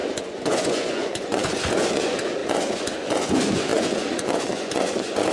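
Consumer aerial fireworks going off in quick succession: sharp reports about two a second over continuous crackling from the bursting stars.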